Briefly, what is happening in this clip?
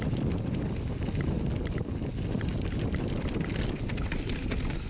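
Mountain bike descending a rocky, gravelly trail at speed: tyres crunching over loose stones, with constant rattling and knocking from the bike as it takes the hits, and wind buffeting the camera microphone.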